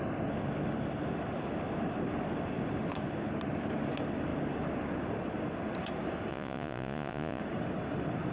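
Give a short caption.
Steady rumble and wash of passing inland cargo barges under way on a river, with wind on the microphone.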